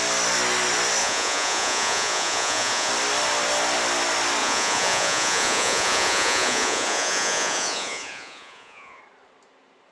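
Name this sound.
drone motor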